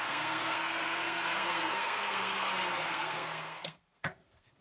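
Countertop electric blender running at a steady speed, puréeing soft cooked cabotiá pumpkin with a little of its cooking water, then switched off suddenly after nearly four seconds. A single sharp knock follows shortly after.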